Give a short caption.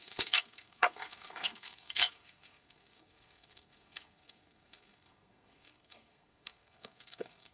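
Small blade of a Victorinox Swiss Army knife cutting and scraping into a wine cork: a dense, scratchy crackle of many small clicks.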